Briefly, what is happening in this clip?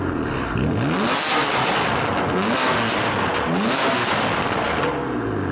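The BMW M3 F80's twin-turbo straight-six is being revved while standing still, through a Fi Exhaust valvetronic catback with catless downpipes. The engine is blipped up and down repeatedly, with sharp cracks as the revs drop.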